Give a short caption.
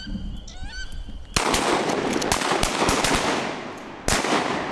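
A volley of shotgun blasts from several duck hunters firing at ducks over the decoys.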